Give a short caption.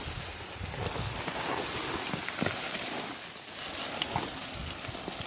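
Footsteps scuffing and crunching over granite rock and dry leaves while scrambling downhill, with brush rustling against the body.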